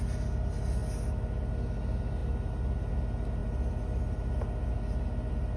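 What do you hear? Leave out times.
Washing machine on its spin cycle giving a steady rumble and hum, with the rhythmic scratch of two drawing implements (a pencil and a marker) stroking back and forth on paper.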